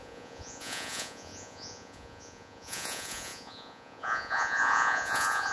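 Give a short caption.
Arc welder crackling in short bursts, about four of them, as a tek screw is tack-welded to a hard steel C-purlin that the screw would not drill into.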